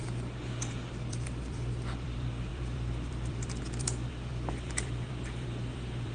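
Light clicks and scrapes of trading cards being handled and slid through a pack, a few scattered ticks over a steady low hum.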